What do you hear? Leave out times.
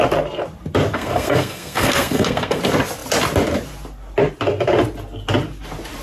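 Handling noise: rustling with a series of light knocks and taps as bottles of body mist and body wash are picked up and set down.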